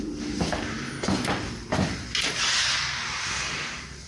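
Footsteps and handling knocks from a handheld phone carried through rooms: a handful of irregular thumps and clicks in the first half, then a short hiss.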